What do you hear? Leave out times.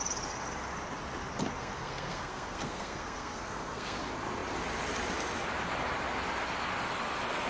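Volkswagen Golf driver's door being opened.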